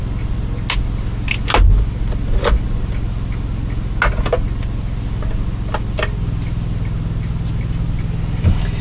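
Steady low mechanical hum from the running 2,000-watt generator and the air conditioning, growing a little louder about six seconds in. Over it, scattered clicks and knocks of things being handled on a kitchen counter, the loudest about one and a half seconds in.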